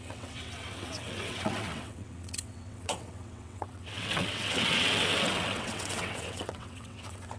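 Sheets of drywall rubbing and scraping against each other as one is slid and lifted off a stack, loudest in a long scrape a little past the middle, with a couple of sharp knocks earlier.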